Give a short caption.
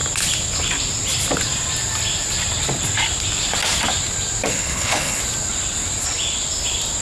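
Forest insects chirping: a steady high-pitched drone with a rapid, even pulsing. Over it come irregular sharp knocks, about fifteen.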